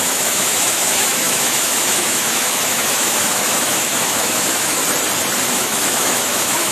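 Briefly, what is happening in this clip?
Waterfall pouring into a shallow pool: a steady, even rush of water.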